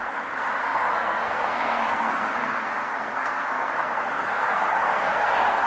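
Steady rushing noise of road traffic from passing vehicles, growing slightly louder near the end.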